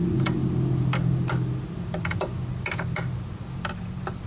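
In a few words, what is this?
clicks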